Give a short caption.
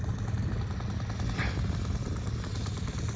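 Engine of a giant-scale radio-controlled Fly Baby model airplane running steadily at low throttle as the plane taxis, a low, even drone.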